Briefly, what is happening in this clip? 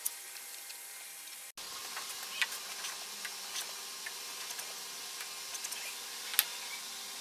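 Hand planing with a metal block plane: short, separate scraping strokes as the blade takes shavings off small wooden pieces, with occasional knocks of the plane on the wood and the bench.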